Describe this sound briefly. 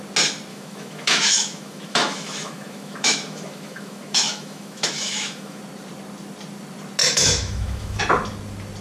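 A metal utensil working in a cooking pot on the stove.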